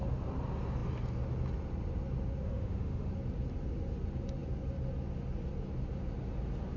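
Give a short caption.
Low, steady rumble of a car idling, heard from inside the cabin.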